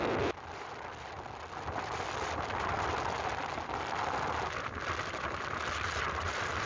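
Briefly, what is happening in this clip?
Wind and road noise of a moving motorbike.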